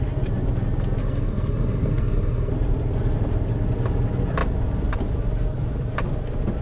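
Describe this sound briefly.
Car driving slowly over a rough, muddy dirt track, heard from inside the cabin: a steady low engine and road rumble with a scattering of sharp knocks and clicks.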